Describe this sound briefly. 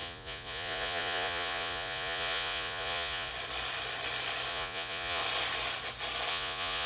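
Gas-shielded wire-feed (MIG) welding arc on a steel angle-iron frame.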